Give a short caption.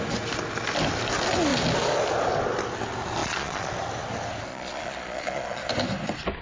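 Skateboard wheels rolling on concrete, with several sharp clacks of the board hitting the ground.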